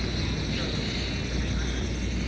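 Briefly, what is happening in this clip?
Steady outdoor background noise: a constant low rumble under an even hiss, with faint voices.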